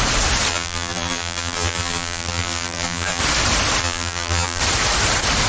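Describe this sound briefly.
Steady rain pattering on open water, a dense even hiss of drops.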